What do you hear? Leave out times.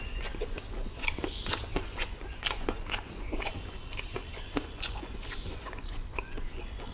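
Close, wet mouth sounds of a person eating rice and black pork curry: chewing with many short lip smacks and clicks.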